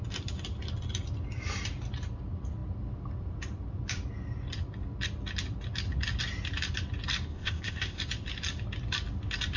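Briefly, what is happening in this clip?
Small metal clicks and taps from a precision screwdriver turning the screws of a Benchmade Mini Bugout folding knife's handle, mixed with handling of the knife.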